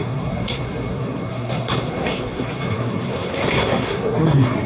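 Spoon and fork clicking lightly against plates a few times during a meal.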